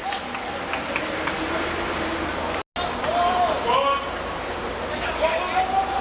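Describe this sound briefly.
Footballers' voices calling out in short shouts across the pitch, over a steady low rumble.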